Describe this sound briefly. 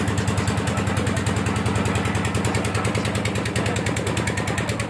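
A single engine running steadily at a fast, even beat, with a strong low hum.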